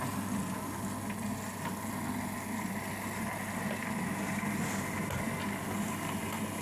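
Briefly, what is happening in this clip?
Bachmann OO gauge model diesel locomotive running along the track: a steady electric motor hum with its wheels rolling on the rails, and a few sharp clicks along the way.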